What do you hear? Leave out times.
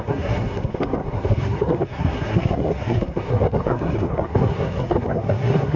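Wind buffeting a compact camera's built-in microphone while it moves along a road, a continuous rough noise that swells and dips unevenly.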